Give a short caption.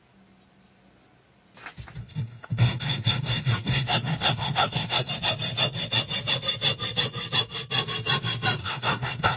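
Hand hacksaw cutting metal square tubing clamped in a bench vise, in quick, even back-and-forth strokes.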